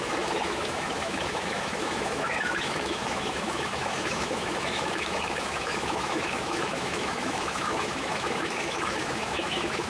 中路坑溪, 桃米里 Puli Township - Bird and Stream
Bird sounds, Stream
Zoom H2n MS+XY